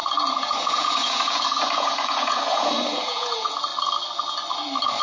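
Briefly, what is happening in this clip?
Coffee machine running.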